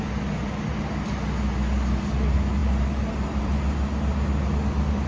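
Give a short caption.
Vehicle engine idling.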